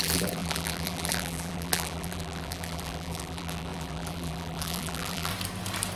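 Thin plastic bag of soup broth crinkling and crackling in the hand as it is opened and tipped, with broth trickling into a plastic bowl of noodles toward the end. A steady low hum runs underneath.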